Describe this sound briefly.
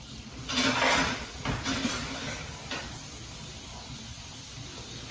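Handling noises as a new washer drum bearing is worked over by hand with grease: a few short scrapes and light clatters.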